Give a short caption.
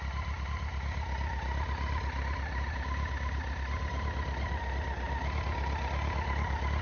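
Honda CBR1100XX Blackbird's inline-four engine idling with a steady high whine running through it, the unexplained noise from the left side of the engine.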